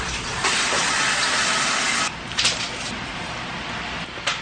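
A steady rushing hiss that stops abruptly, then quieter light clicks of chopsticks tossing noodles in a pot.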